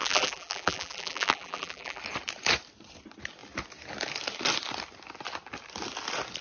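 Gift packaging being opened by hand: a clear plastic wrapper and wrapping paper crinkling and tearing in irregular crackles, with a few louder snaps.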